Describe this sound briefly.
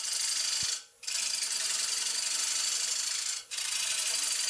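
Bowl gouge cutting a spinning sycamore bowl blank on a wood lathe: a loud rushing hiss of shavings coming off, in about seven passes with brief breaks between.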